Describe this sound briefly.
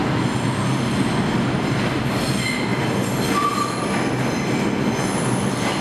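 New York City subway train running into the station, with a steady rumble and the steel wheels squealing on and off against the rails.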